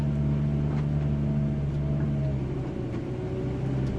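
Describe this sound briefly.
John Deere 244K compact wheel loader's diesel engine running steadily while plowing snow with a sectional plow.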